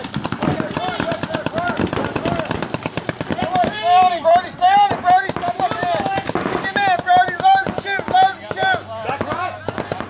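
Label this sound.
paintball marker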